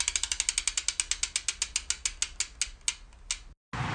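Bicycle freewheel hub ratchet clicking as a wheel coasts down: faint, even clicks at about ten a second that slow steadily to a few widely spaced last clicks, then stop.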